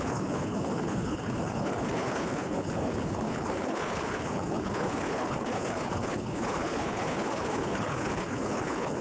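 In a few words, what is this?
ultralight aircraft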